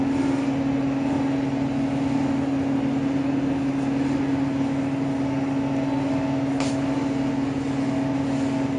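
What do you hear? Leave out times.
Steady electrical machine hum with a constant low drone and a fixed higher tone over it, unchanging throughout.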